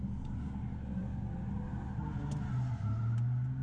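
Car engine idling steadily, its low note dipping slightly and then holding a little stronger near the end, with a couple of faint clicks in the middle.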